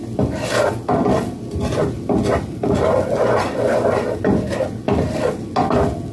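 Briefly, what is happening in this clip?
Wooden spatula stirring diced green pepper and onion in oil around a white-coated skillet.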